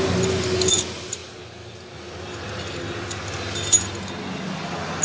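Loose metal parts clinking with a few sharp, ringing clinks, the loudest cluster near the end. A steady hum drops away after about a second.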